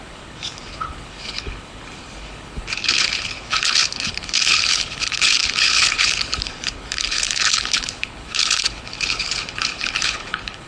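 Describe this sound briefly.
Clear plastic bags crinkling as the multimeter's test leads and cable are handled, in irregular bursts.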